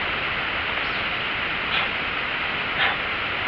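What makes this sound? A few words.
spatula and pot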